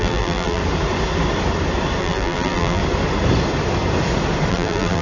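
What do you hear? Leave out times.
Mercedes-Benz Arocs heavy-haulage truck's diesel engine running close by, heard from inside a car's cabin.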